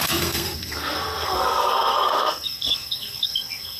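Birds in a wire aviary: a few sharp flutters at the start, a drawn-out call lasting about a second near the middle, then faint, short high chirps.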